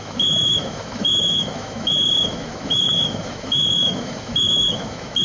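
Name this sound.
whistle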